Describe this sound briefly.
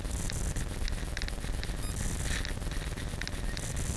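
Muffled low rumble of a Yamaha XJ6 Diversion motorcycle riding on an icy road, heard through a mounted camera, with irregular light rattling clicks throughout.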